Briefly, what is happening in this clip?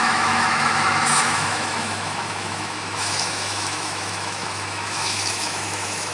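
Falafel balls deep-frying in hot oil.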